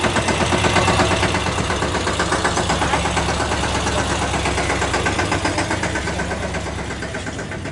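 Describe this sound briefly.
Tractor engine running with a fast, even chugging.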